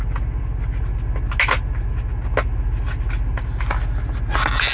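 Plastic blister pack and card backing being pried open by hand: scattered clicks and crackles, one sharp crack about one and a half seconds in, and a denser crinkling rustle near the end. A steady low hum runs underneath.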